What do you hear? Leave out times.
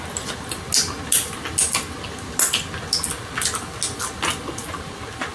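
A person eating close to the microphone: chewing and mouth sounds, with scattered sharp clicks and crackles.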